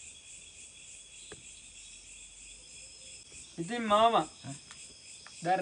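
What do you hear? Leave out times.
Crickets chirping steadily as a continuous high-pitched drone.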